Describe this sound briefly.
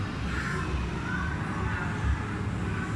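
Indoor play-centre background noise.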